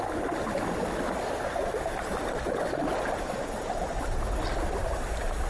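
River water gurgling and lapping against an inflatable raft, with small splashes of paddles dipping in. A low rumble comes in near the end.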